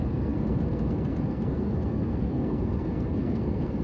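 Steady, low-pitched cabin noise of an Airbus A320ceo in flight on approach, heard beside the wing and engine.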